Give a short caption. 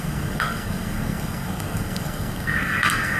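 Button clicks on a portable baby white-noise sound machine.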